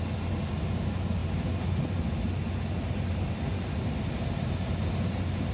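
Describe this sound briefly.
Suzuki Samurai engine running just after starting, its pitch rising and falling as it revs and pulls away.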